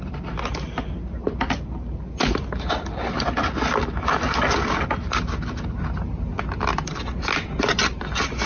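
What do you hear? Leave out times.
Hard clear plastic display case of a diecast model truck being handled and opened.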